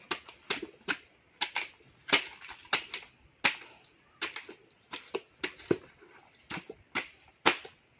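Blade chopping and hacking into a cut plant stump: a long run of sharp, irregular strikes, about two or three a second. A faint steady high-pitched tone sits behind the strikes.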